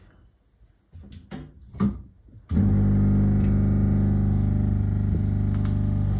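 A few soft handling knocks, then a hot air rework station's blower switches on about two and a half seconds in and runs steadily with a low hum, blowing hot air onto the phone board to melt the solder under the new micro-USB charging jack.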